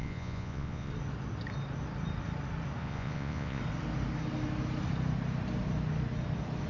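Steady rumble of road traffic, swelling a little about halfway through as a vehicle passes.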